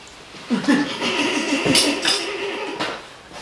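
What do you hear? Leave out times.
Boys laughing and groaning in disgust at a foul-tasting mouthful.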